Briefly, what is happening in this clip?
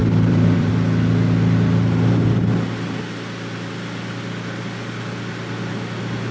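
Car engine and road noise heard from inside the cabin while driving.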